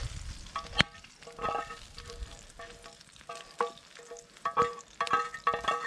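A spatula scraping and tapping food out of a frying pan into a second pan, in about a dozen irregular strokes, each leaving the metal pan ringing briefly.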